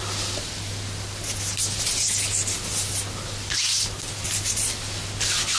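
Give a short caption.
Hands rubbing and brushing close to a binaural microphone.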